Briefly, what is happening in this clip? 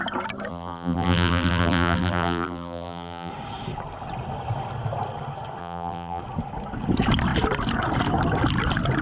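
Scuba diver's regulator breathing underwater.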